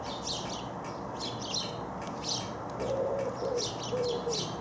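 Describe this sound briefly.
House sparrows chirping busily, many short high chirps throughout.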